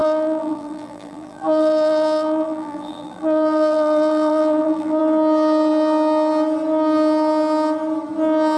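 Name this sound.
train horn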